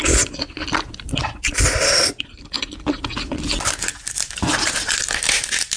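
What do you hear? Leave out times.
Close-miked eating sounds: noodles slurped and food chewed with crunchy bites, coming in irregular bursts with short pauses between.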